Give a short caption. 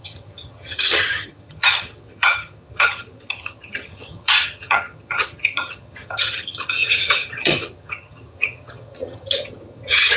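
Close-miked eating of Chapagetti black-bean noodles and green-onion kimchi: wet chewing and mouth sounds, with a wooden spoon and chopsticks scraping and clicking against a ceramic plate.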